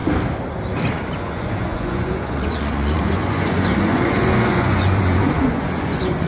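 Garbage truck engine running up the street: a low rumble and hum that builds through the middle and eases off near the end.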